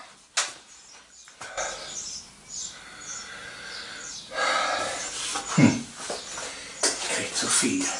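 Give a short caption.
Solid oak boards being lifted, shifted and stood on edge on a wooden table: a run of wooden knocks, clatters and scrapes.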